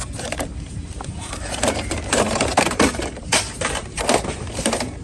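Plastic blister packs of toy monster trucks being handled, crinkling and clacking against each other in a string of sharp clicks and knocks over a low steady hum. The clicks are loudest about halfway through.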